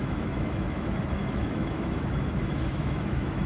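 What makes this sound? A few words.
diesel train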